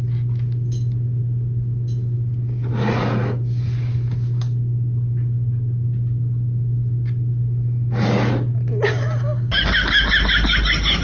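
A person's stifled laughter, two short breathy snickers, over a steady low hum. About nine and a half seconds in, a loud, rapid, pulsing sound starts abruptly.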